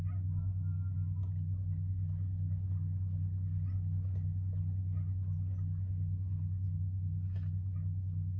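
A steady, low engine-like drone with a regular pulsing beat running throughout, from a motor running nearby.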